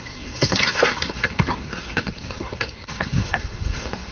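A metal hand shredder scraping strips from a peeled green papaya, in quick, irregular wet scrapes and clicks.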